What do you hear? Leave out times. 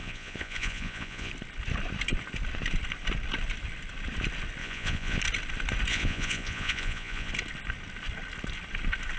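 Mountain bike riding down a dirt and stone singletrack: tyres rolling over the rough ground.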